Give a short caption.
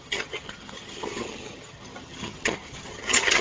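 Greyhound nosing through a cardboard box of packaged treats and toys.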